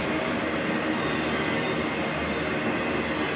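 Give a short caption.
Intermodal freight train's double-stack container cars and trailer-carrying flatcars rolling past: steel wheels on rail make a loud, steady rumble, with a few faint ringing tones held over it.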